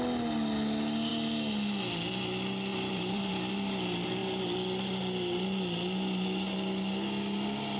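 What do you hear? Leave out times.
Dodge pickup's Cummins inline-six turbodiesel at full throttle pulling a sled, held at high revs with a high turbo whistle over it, its pitch wavering under load.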